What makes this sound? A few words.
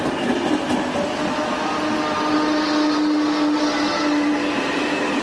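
train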